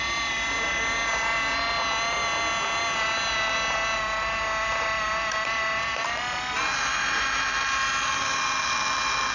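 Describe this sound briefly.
The Olympus Trip AF 51's built-in film-transport motor running in rewind.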